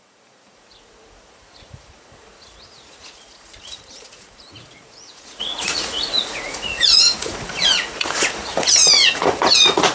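Common frog screaming in distress in a cat's claws: from about five and a half seconds in, a run of loud, wailing cries, one after another, each sliding in pitch.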